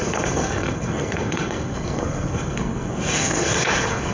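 Paper rustling from a printed instruction booklet being handled and leafed through, with a few light clicks early on and a louder swish of paper with a sharp click about three to four seconds in.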